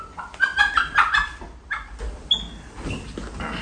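A domestic hen squawking as she is handled and lifted: a quick run of short, loud calls in the first two seconds, then a single brief high note.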